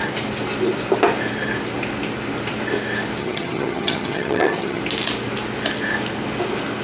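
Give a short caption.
A boning knife and a raw whole chicken handled on a plastic cutting board: scattered knocks, taps and clatters as the bird is cut into pieces, over a steady low hum.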